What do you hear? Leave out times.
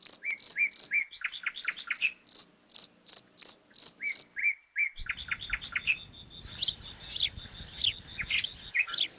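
Small birds chirping in rapid trilled runs of short, high notes, phrase after phrase.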